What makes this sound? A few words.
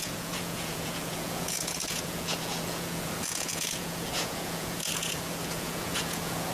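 scissors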